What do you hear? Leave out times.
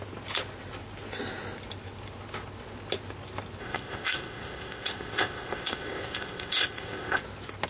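Screwdriver prying and scraping at hot glue around a fuse holder inside a plastic battery port housing: irregular sharp clicks and scrapes.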